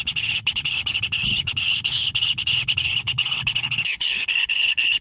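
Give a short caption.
White-throated kingfisher nestlings begging: a steady, high-pitched chorus of rapid squealing calls that runs on without a break.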